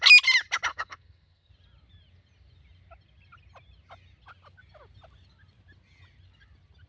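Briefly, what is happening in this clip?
Grey francolin (teetar) calling.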